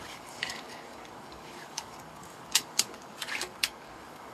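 Sharp clicks from handling a Hori-zone Redback pistol crossbow as it is made ready for a shot. There is a single click about two seconds in, then a quick run of four or five near the three-second mark.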